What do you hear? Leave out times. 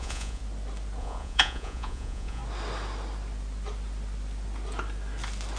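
A few light clicks and taps of small metal parts being handled at a clamped brass sheet joint.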